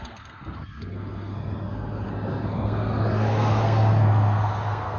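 A motor vehicle driving past: a steady low engine hum and road noise swell to their loudest about four seconds in, then fade.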